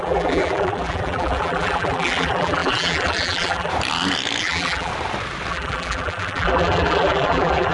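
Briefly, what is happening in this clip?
Enduro motorcycle engine revving in repeated surges as the bike is ridden over grass, with wind buffeting the microphone.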